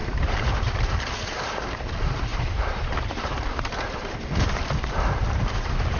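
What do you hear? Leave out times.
Wind buffeting an action camera's microphone as a mountain bike descends a rough dirt trail at speed, with the tyres running over dirt and stones and frequent clatters and knocks of the bike over bumps.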